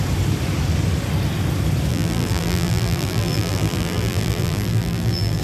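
Steady low rumble of the Alsthom diesel-electric locomotive working hard as it pulls its passenger train away along the line.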